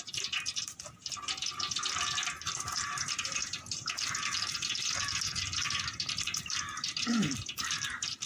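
Cooking oil poured from a plastic pouch into an aluminium pot, a steady trickling and splashing stream. A brief falling tone sounds about six and a half seconds in.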